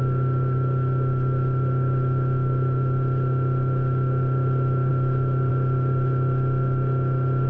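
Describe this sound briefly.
Outboard motor driving a fishing boat at a steady cruising speed: a loud, even drone with a thin high whine held above it.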